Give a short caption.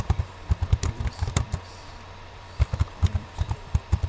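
Computer keyboard typing in short bursts of keystrokes with pauses between, as commands are entered, over a steady low hum.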